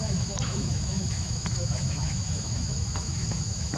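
Steady, high-pitched drone of insects, two even tones held without a break, over a low rumble. A sharp click about half a second in, and a few fainter ticks later.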